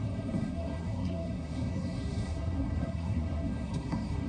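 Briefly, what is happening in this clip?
Singapore MRT train running with a steady low rumble and a faint whine that slowly falls in pitch.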